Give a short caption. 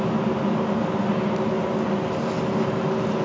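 Steady mechanical hum with several held tones.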